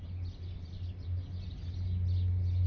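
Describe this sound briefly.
Songbirds chirping and singing continuously in dense short high notes, taken for nightingales.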